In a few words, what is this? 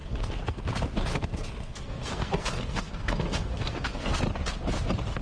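footsteps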